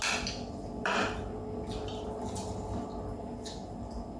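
Chopsticks and spoons clinking against ceramic bowls and plates while people eat: a few sharp clinks, the loudest about a second in.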